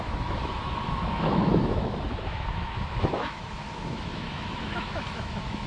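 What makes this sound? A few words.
wind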